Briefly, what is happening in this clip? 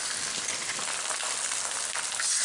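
Hot oil sizzling in a stainless steel kadai of fried brinjal pieces, onion and green chillies as eggs are cracked into it.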